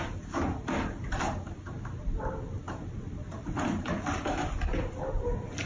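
Kitten's claws scratching and catching on a sisal-rope cat tree post as it climbs and paws at the yarn and fabric strips. The sound is a string of irregular light scratches and soft knocks.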